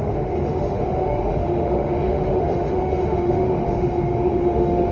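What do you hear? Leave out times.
Alstom Metropolis C830 metro train running at steady speed through a tunnel, heard from on board: an even rumble of wheels on rail with a steady hum over it.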